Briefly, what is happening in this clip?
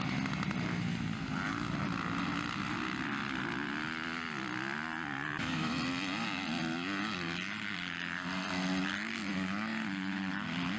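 Motocross dirt bike engines revving hard as bikes ride past one after another, the pitch climbing and dropping again and again with throttle and gear changes.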